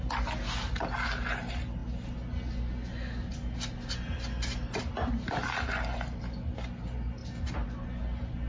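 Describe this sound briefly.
Scattered knocks, taps and clicks of kitchen utensils and dishes being handled on a counter, some of them sharper and louder, over a steady low hum.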